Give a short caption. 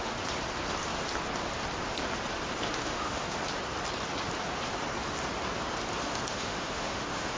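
Steady pouring rain: an even hiss of rainfall with scattered sharper drop ticks.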